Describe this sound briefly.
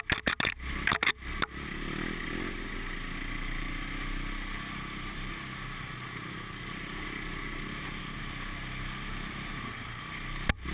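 Off-road motorcycle engine running steadily along a rough dirt track, its note wavering a little with the throttle.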